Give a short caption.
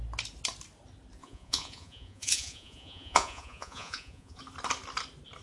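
Scissors snipping and aluminium soft-drink cans being handled, giving a string of sharp clicks and knocks against a tile floor.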